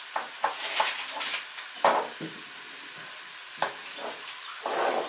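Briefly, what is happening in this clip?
Chopped onions and bell peppers frying in sunflower oil in a pan.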